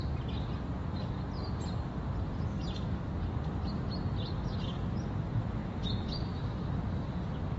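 Small birds chirping: short, high calls scattered throughout, over a steady low background rumble. The sound fades out near the end.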